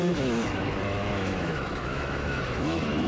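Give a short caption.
Yamaha YZ250 two-stroke dirt bike engine ridden hard.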